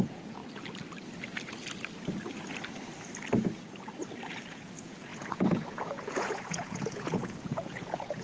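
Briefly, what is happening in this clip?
A canoe being paddled: splashes and drips from the paddle in the water, with scattered short knocks against the canoe.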